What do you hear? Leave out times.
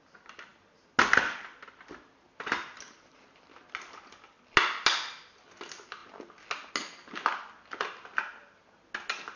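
Heavy lace-up boots stomping on and grinding a toy model Corvette against a board.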